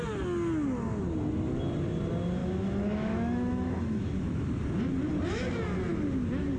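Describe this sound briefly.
Several motorcycle engines running and revving up and down over and over, with the noise of traffic throughout.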